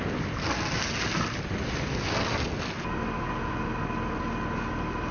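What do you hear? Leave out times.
Firefighting noise at a burning straw-bale stack: a loud rushing hiss from the fire hoses' water jets.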